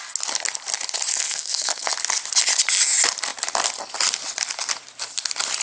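Foil wrapper of a hockey trading-card pack being torn open and crinkled by hand: a dense, sharp crackle that thins out near the end.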